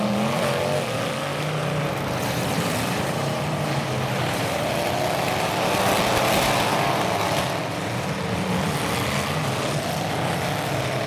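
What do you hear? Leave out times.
Several full-size demolition derby cars' engines revving up and down together over a steady low engine drone, with a couple of sharp bangs from cars hitting each other.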